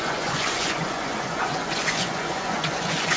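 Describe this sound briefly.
Clear mountain stream running and trickling over rocks: a steady rush of water.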